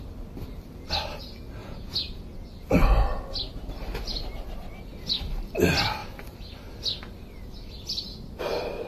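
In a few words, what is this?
bird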